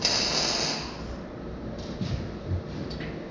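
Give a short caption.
Arc welding on a steel tube frame: four short bursts of crackling, sizzling arc, as in tack welds, over a steady low hum.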